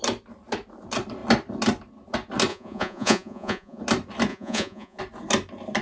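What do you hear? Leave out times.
Old, unrestored hand-cranked Peter Pan Model 1 toy sewing machine being turned.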